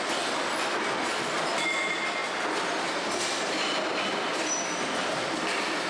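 Loud, steady din of a metal-working workshop: presses and other machinery running, with scattered clicks and a few short metallic rings.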